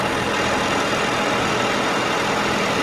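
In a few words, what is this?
milling machine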